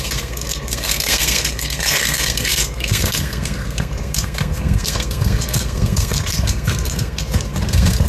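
A block of cheese shredded on a stainless steel box grater: repeated rasping strokes, with the plastic wrapper on the cheese crinkling.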